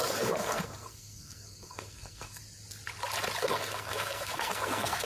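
Water splashing and sloshing as a kelpie moves through shallow muddy water. It is busier for the first second, quieter for the next two, and picks up again from about three seconds in.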